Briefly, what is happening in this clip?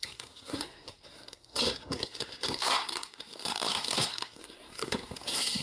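Box cutter slitting packing tape on a cardboard box, with tape tearing and cardboard flaps scraping and rustling as they are pulled open.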